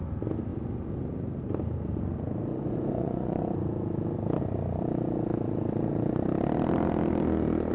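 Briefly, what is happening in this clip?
Sport motorcycle engine running under way, its pitch climbing as it accelerates through the gears several times.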